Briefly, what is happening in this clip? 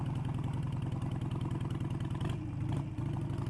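Harley-Davidson V-twin motorcycle engine running steadily under way, heard from on the bike.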